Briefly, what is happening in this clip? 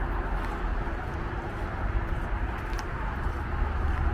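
Steady city traffic noise, with a low rumble underneath and a few faint scattered clicks.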